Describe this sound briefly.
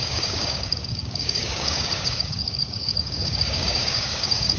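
Small waves lapping and washing on a sandy shore, a steady watery wash that swells louder now and then, over a low rumble. A thin, steady high-pitched tone runs underneath.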